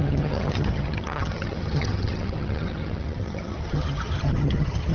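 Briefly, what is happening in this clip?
Wind rumbling on a body-worn camera's microphone, heaviest in a few surges, with scattered handling knocks and clicks as a fish is played on a float rod and spinning reel and lifted in a landing net.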